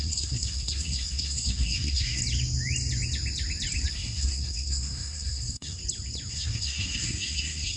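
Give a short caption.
Riverside dawn chorus: several birds singing short repeated phrases and trills over a steady high-pitched insect drone, with a low background rumble.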